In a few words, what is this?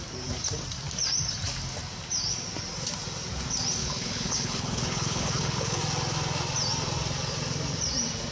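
bird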